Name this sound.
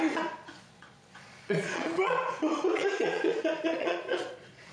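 laughter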